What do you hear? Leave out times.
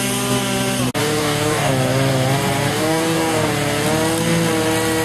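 Small gasoline chainsaw cutting through a felled palm trunk, its engine pitch wavering as it works under load.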